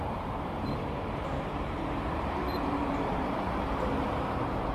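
Steady street traffic noise, cars driving past on a city road.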